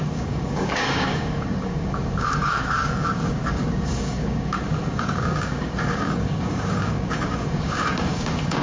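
Pencil scratching and rubbing across drawing paper in short, irregular strokes, with a sharp tap about half a second in.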